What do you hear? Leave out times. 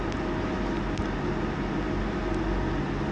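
Steady low hum and hiss of background noise, with a few faint, scattered ticks.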